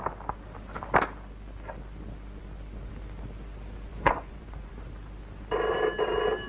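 A telephone bell rings once, a burst of ringing about a second long, starting about five and a half seconds in, after a few faint knocks and clicks.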